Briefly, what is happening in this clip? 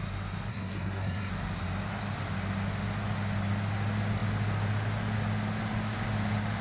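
Diesel engines of old Nissan cargo trucks pulling uphill, a steady low hum that grows louder as the trucks approach and pass close by. A steady high insect drone runs over it.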